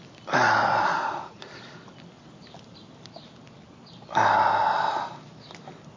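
Two heavy sighing exhales from a man straining to work a hook out of a carp's mouth, each about a second long and about four seconds apart.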